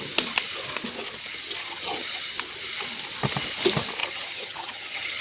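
Cut bamboo stalks and dry bamboo leaves being handled, a continuous rustling and crackling with many scattered small clicks and knocks.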